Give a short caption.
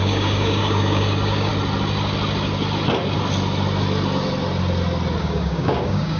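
Heavy diesel engine of earthmoving machinery running steadily.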